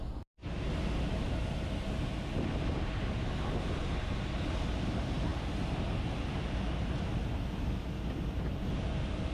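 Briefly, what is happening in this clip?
Steady, loud rumble of engine and machinery noise on an airport apron, with a faint steady whine above it.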